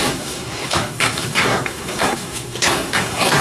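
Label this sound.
juggling balls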